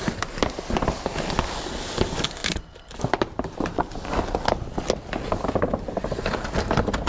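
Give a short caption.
Black plastic sheeting crinkling and crackling as it is gripped and folded by hand, a dense run of small crackles with brief lulls.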